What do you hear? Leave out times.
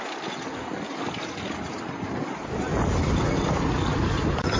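Wind rushing over the microphone of a camera on a moving bicycle, mixed with road traffic noise.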